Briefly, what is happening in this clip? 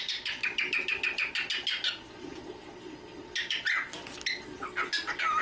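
Pet parrots calling: a running string of short, sharp chirps and squawks.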